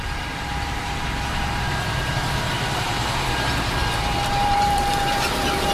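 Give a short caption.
Steady motor hum with a high, slightly wavering whine over a low rumble.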